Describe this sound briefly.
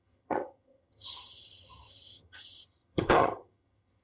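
Irregular metal clicks, clinks and knocks of pliers and locking pliers gripping and working rusty steel gun parts clamped in a vise, some strokes ringing briefly.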